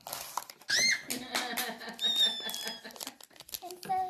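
A short high-pitched squeal about a second in, then a thin, slightly falling squeaky tone near the middle, over low talk. Light crinkling and handling of a foil trading-card pack.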